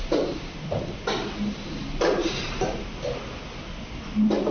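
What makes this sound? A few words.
chess pieces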